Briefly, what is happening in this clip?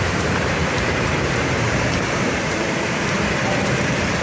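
Steady rushing of a waterfall in full flow and the white water on the river below it.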